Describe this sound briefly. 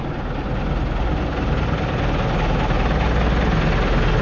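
Outrigger boat's engine running steadily while the boat is under way.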